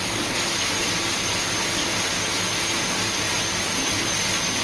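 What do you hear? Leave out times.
Bicycle on a wheel-on indoor trainer under steady pedalling: the rear tyre spinning on the trainer roller gives a steady hiss with a thin high whine over it.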